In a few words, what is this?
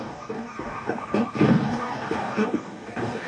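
siren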